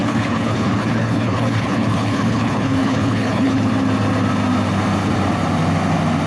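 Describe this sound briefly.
Komatsu HD785-5 rigid dump truck's V12 diesel engine running under way, with a deep, steady engine note whose pitch shifts a little. It grows gradually louder as the truck approaches.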